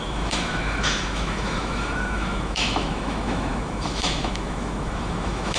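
Stanley socket ratchet clicking five times, sharply and separately, about every second and a half as the handle is swung slowly. Each click is the pawl dropping into the next tooth, about 5 degrees of handle swing apart.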